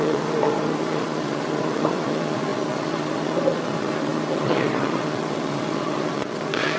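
A steady mechanical hum made of several even tones, with a few faint soft scrapes of a spoon on a pan as chocolate cream is spooned out, and a short click near the end.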